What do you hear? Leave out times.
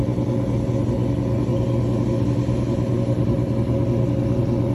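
Simplex wall clock running with a steady low hum and no ticking.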